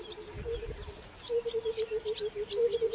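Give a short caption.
Burchell's coucal calling.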